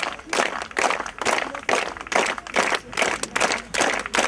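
Crowd of spectators clapping in rhythm, about two claps a second, urging on a shot putter.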